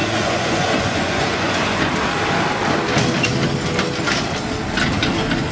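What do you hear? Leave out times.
Farm tractor running as it tows a trailer over a rutted dirt road, the trailer body rattling and clanking.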